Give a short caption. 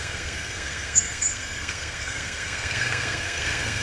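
Yamaha Fazer 250's single-cylinder engine and the surrounding traffic, muffled as heard through a sealed waterproof camera housing, with an uneven low rumble.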